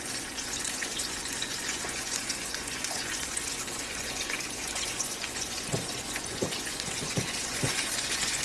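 Hot oil sizzling and crackling steadily as battered squirrel pieces deep-fry in a small saucepan. A few short knocks come about five and a half to seven and a half seconds in, from hands working dry batter in a metal bowl.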